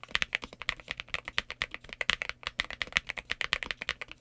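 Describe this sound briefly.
NuPhy GEM80 mechanical keyboard with an FR4 plate, 70-durometer silicone sock, NuPhy Mint switches and mSA PBT keycaps, typed on quickly and continuously.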